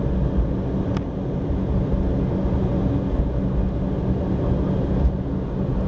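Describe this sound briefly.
Steady hum and rumble of an Embraer 190's turbofan engines at low taxi power, heard inside the passenger cabin as the jet rolls along the taxiway, with a few faint clicks.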